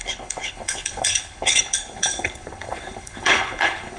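A spoon clinking and scraping against a small glass bowl and the rim of a steel pot as thick papaya paste is scraped out into the melted soap base. The clinks come irregularly, with a louder scrape about three and a half seconds in.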